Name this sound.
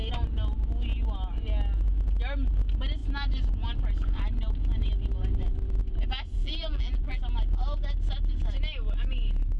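car interior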